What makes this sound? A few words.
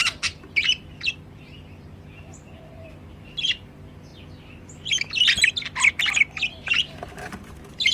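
budgie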